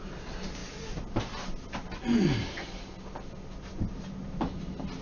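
Scattered knocks and clicks of things being handled and set down, a second or so apart, with a short falling vocal sound, like a grunt or sigh, a little past two seconds in.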